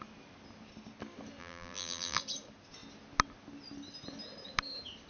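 Great tits calling around their nest box at fledging time: short high chirps, a quick burst of loud calls about one and a half seconds in, then repeated two-note phrases, with three sharp clicks along the way.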